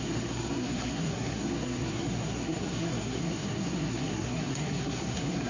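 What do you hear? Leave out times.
Airbrush compressor running with a steady low hum, a few faint ticks over it.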